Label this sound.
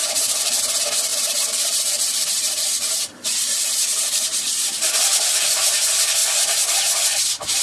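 hand sanding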